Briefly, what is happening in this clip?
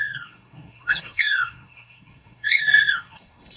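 Infant long-tailed macaque screaming in distress as an adult grabs it and carries it off: a run of short, high, arching squeals that swell into long, shrill screams, turning harsher and raspier later on.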